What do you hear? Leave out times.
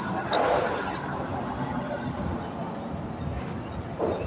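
A cricket chirping.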